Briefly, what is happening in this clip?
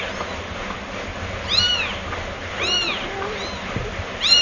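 Four-day-old kittens mewing.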